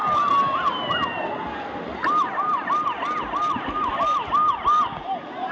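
A siren-like warbling tone cuts in abruptly. It opens with a long falling glide, then rises and falls about three times a second, breaks off briefly and starts again, over a steady wash of background noise.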